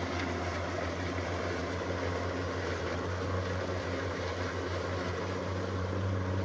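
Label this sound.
tractor engine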